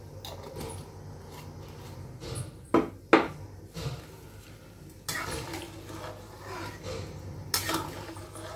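A steel ladle and spatula stirring rice and water in a metal kadai, the liquid sloshing and the utensil scraping the pan, with two sharp knocks of metal on metal a little over two and a half seconds in. A steady low hum runs underneath.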